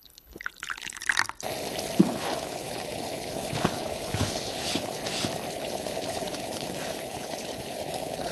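A few faint drips and clicks, then, about one and a half seconds in, a steady hiss sets in with scattered small ticks and bubbling: water heating in a tin can on a portable gas camping stove.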